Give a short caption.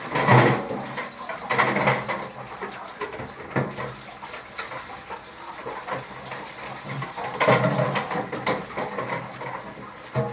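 Water running from a tap into a bucket at a sink as the bucket is rinsed out, with irregular splashing and sloshing and occasional knocks of the bucket being handled.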